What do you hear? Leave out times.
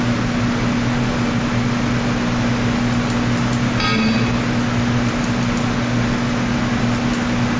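Steady low electrical hum of running equipment in a small room.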